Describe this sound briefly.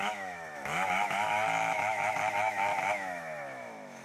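Large two-stroke chainsaw cutting into a merbau trunk at full throttle.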